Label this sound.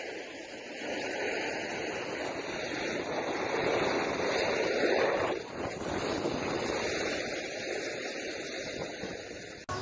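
wind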